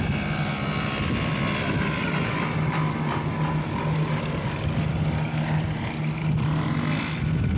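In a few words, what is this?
ultralight aircraft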